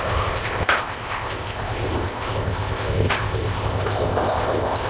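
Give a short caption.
A theme-park ride vehicle running on its track.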